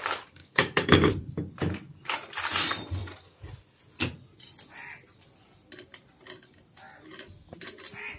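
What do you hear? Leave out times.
Irregular metallic clicks and clinks of pliers and steel parts on a Maruti Zen steering rack being worked by hand.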